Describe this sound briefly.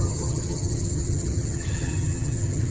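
Distant ALCO C424 diesel locomotive, its V16 engine a low rumble growing slowly louder as it approaches. A steady insect buzz and a few faint bird chirps sit over it.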